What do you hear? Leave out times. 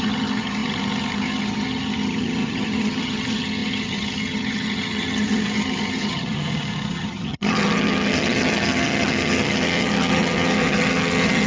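Garden pulling tractor's engine running hard at high, steady revs under load.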